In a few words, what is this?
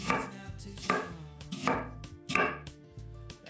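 knife chopping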